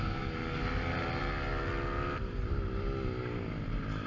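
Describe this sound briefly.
Single-cylinder 140cc pitbike engines revving hard from on board. The pitch climbs through the revs again and again and drops sharply as the rider shifts or backs off for corners.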